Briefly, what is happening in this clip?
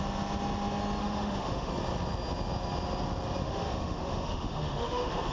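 VW Fun Cup race car's engine heard from inside the cockpit.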